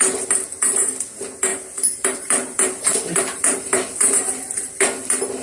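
Steel spoon scraping and knocking against an iron kadai while stirring roasting pieces of turmeric root: a quick run of metallic clinks, about three or four a second, each with a short ringing note, pausing briefly about four and a half seconds in.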